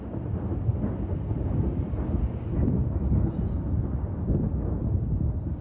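Continuous low rumble of distant artillery shelling, swelling and fading.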